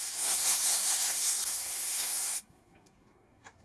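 Aerosol hair identifier spray can hissing in one continuous spray of about three seconds, cutting off suddenly a little before two and a half seconds in.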